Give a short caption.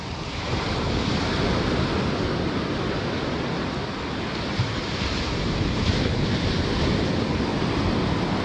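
Small ocean waves breaking and washing up the sand at the shoreline.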